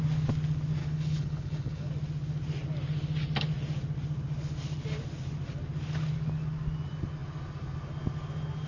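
Jeep SUV's engine running steadily at idle while the vehicle sits stuck in a mud hole, with a faint click or two.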